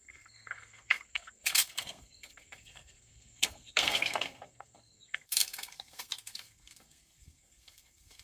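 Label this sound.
knocking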